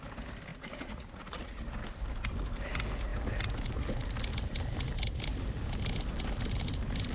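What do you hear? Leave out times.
Wind buffeting the microphone of a camera riding along on a mountain bike, a loud low rumble with frequent rattles and knocks from the bike over rough trail.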